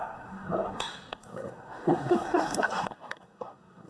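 A few sharp clicks and taps from gloved hands wrapping a strip of prepreg carbon fibre onto a mandrel held in a steel stand. A short burst of voice without words comes about two seconds in.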